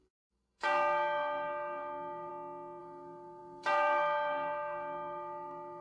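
The last guitar notes fade out, then a bell is struck twice, about three seconds apart, each stroke ringing on and slowly dying away.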